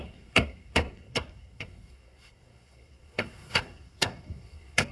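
A hammer striking metal: about nine sharp knocks, two or three a second, with a pause of about a second and a half midway.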